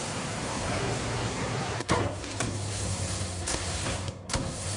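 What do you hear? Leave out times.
Factory machinery noise.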